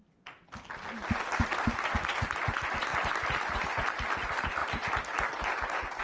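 Audience applause: many people clapping, starting about half a second in and tapering off near the end.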